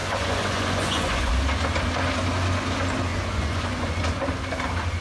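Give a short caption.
Heavy diesel construction machinery running under load, a steady low engine rumble.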